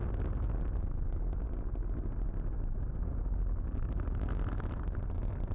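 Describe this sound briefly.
SpaceX Falcon 9 rocket at liftoff and climb, its nine first-stage Merlin engines making a loud, deep, continuous rumble.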